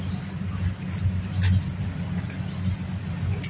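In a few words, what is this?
bird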